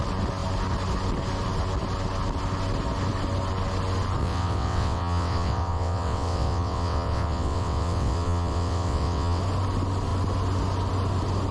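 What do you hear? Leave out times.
Twin-engine propeller aircraft at takeoff power through its takeoff roll and lift-off: a loud, steady low propeller drone.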